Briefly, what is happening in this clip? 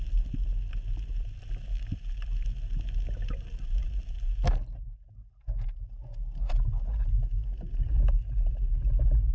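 Water rushing and sloshing against an underwater camera as a freediver swims and comes up to the surface: a loud low rumble with scattered knocks.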